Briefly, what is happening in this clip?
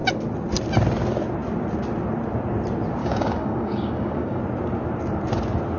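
Small birds, a downy woodpecker and a white-breasted nuthatch, pecking at seed on a concrete ledge.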